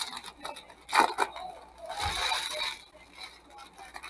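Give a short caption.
Foil wrappers of Bowman baseball card packs crinkling and tearing in the hands, in short scattered bursts of crackle, as the packs are opened.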